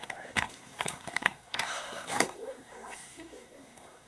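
A handheld camera being picked up and moved close to the microphone: scattered clicks, knocks and rustles of handling, with faint mumbling.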